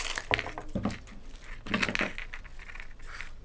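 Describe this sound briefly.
Irregular rustling and crinkling, with many scattered sharp clicks and taps, like something being handled and torn.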